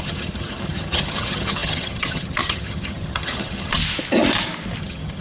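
Footsteps over dead sticks and twigs, with scattered snaps and cracks, the sharpest about four and four and a half seconds in. Low wind rumble on the microphone in the first moment.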